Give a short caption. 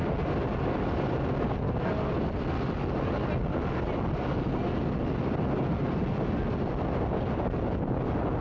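Steady jet engine noise from a taxiing JetBlue Airbus A320, mixed with wind buffeting the microphone.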